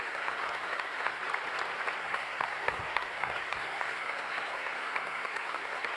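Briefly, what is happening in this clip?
A large audience applauding: dense, continuous clapping from hundreds of hands that holds steady without a break.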